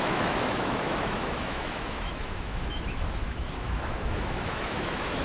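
Ocean surf breaking and washing up the beach, with wind rumbling on the microphone in the middle.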